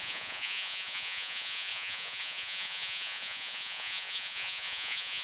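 Cornmeal-coated fish deep-frying in hot oil in a plow-disc pan over a wood fire: a steady sizzle with dense fine crackling, louder from about half a second in as the pieces are turned.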